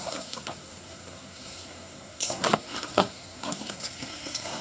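Doll packaging being handled: a quiet stretch with only a low steady hum, then a cluster of sharp clicks and crinkles about two and a half seconds in, followed by lighter taps.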